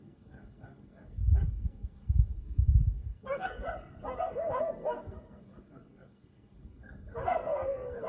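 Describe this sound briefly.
A dog barking over and over in long bouts, with short pauses between them.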